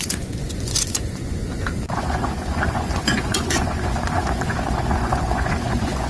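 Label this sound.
cooking pot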